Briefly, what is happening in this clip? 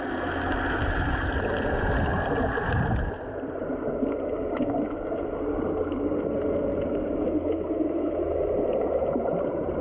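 Muffled underwater noise from a camera held below the surface: a steady watery rush with low rumble and faint scattered clicks.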